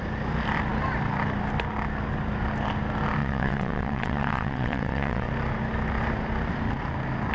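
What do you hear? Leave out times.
Polaris Sportsman 570 utility quad's single-cylinder engine running hard under race load, heard close from a camera mounted on the quad.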